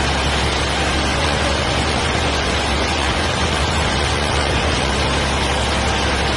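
A truck-mounted manlift's engine and hydraulics running steadily, a low hum under an even hiss, as the boom moves.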